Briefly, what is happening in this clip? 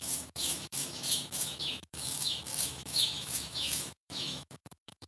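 Kamisori straight razor scraping through four-to-five-day beard stubble.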